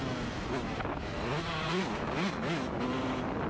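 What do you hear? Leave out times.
Yamaha YZ125 two-stroke motocross engine under hard throttle, its pitch climbing and dropping over and over as it is ridden around the track.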